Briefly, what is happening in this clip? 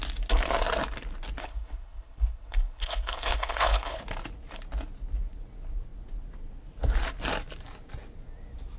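Foil trading-card packs being torn open and crinkled by hand.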